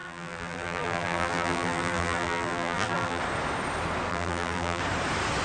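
Steady city street traffic noise, fading in over the first second.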